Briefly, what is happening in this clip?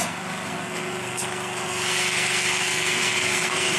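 Automatic USB-cable soldering machines running: a steady machine hum with scattered clicks and knocks.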